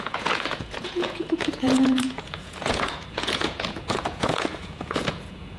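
Crinkling and rustling of candy packaging and gift items, with irregular light clicks and knocks, as boxed chocolates and other gifts are packed into a woven basket.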